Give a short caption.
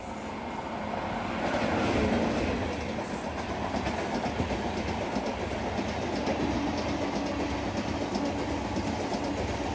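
Tejas Rajdhani Express coaches passing by, their wheels clattering rhythmically over the rail joints.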